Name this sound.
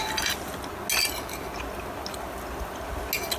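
cutlery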